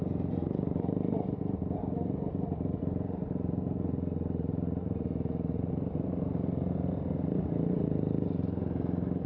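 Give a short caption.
Motocross bike engine running steadily at low revs as the bike is ridden slowly, its pitch shifting slightly with the throttle.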